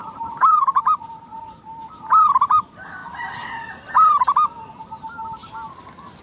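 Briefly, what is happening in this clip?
Zebra dove (perkutut) cooing continuously.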